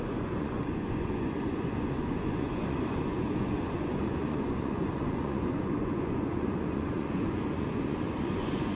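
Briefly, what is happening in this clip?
Steady, loud rush of surf washing up the beach, with low rumbling wind buffeting the microphone.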